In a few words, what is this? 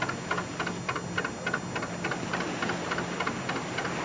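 boat engine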